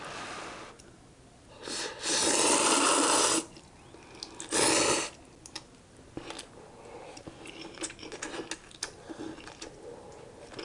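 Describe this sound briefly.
Close-up eating sounds of instant ramen and spicy cabbage kimchi.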